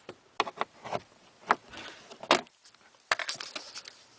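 Sharp plastic clicks and rattling as a plastic switch is pried and popped loose from a car's dash panel under the glove box: a handful of separate clicks, then a quicker clatter about three seconds in.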